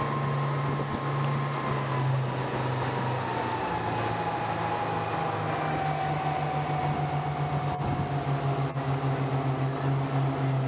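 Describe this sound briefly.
A passenger shuttle boat's engine runs steadily, with a pulsing low hum and a high whine.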